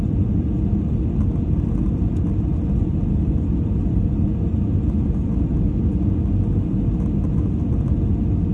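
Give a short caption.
Jet airliner cabin noise on final approach: a steady low rumble of engines and rushing air, with a faint steady hum running under it.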